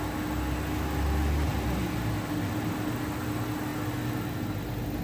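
Two-post hydraulic car lift lowering a car, a steady mechanical hum with a low rumble that swells briefly about half a second in.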